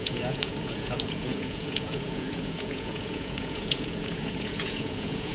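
Batter-coated banana fritters deep-frying in hot oil in a wok: a steady sizzle with sharp pops and crackles every second or so, the loudest about three and a half seconds in.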